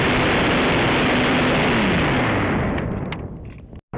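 Loud, distorted rush of wind over a camera on a radio-controlled model plane in flight, with a faint steady motor hum beneath. A little after two seconds in, the hum falls in pitch and the noise dies away, then cuts off just at the end.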